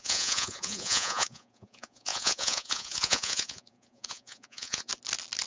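Foil wrapper of a hockey trading-card pack being torn open and crinkled by hand, crackling in three stretches with short pauses about one and a half and three and a half seconds in.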